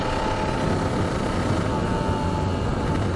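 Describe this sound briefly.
Single-cylinder two-stroke engine of a 1993 Kawasaki KDX200 dirt bike running at a steady road speed of about 45 mph, with wind rumbling on the microphone.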